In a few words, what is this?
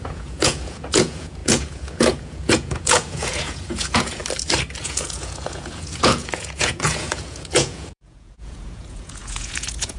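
slime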